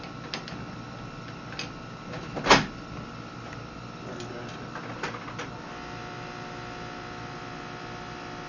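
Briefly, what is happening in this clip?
Scattered clicks and taps of plastic and glass labware being handled under a steady hum.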